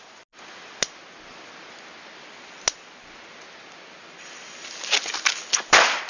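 Small firework going off: a hiss starts, then a quick string of sharp pops and one loud bang about five and a half seconds in. Two single sharp clicks come earlier.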